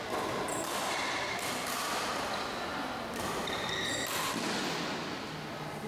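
Badminton rally: a shuttlecock struck back and forth by rackets in a series of sharp hits, with brief squeaks of shoes on the court mat during the lunges. The hits echo in a large hall.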